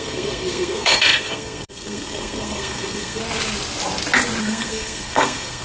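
A spatula stirs vegetables into frying masala in a steel kadhai, over a faint steady sizzle. Three sharp strokes of the spatula against the pan stand out, the loudest about a second in.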